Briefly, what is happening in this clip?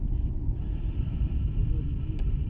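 Wind rushing over the camera's microphone in paraglider flight: a steady low rumble.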